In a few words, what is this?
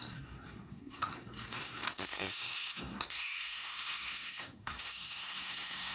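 tattoo machine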